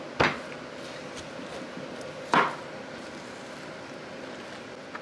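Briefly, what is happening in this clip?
Kitchen prep sounds: a knife knocking on a wooden cutting board with scattered clinks of utensils and dishes.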